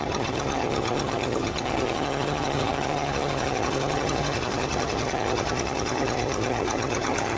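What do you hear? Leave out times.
Industrial single-needle lockstitch sewing machine running at a steady fast stitch, feeding binding through a binder attachment onto the fabric edge.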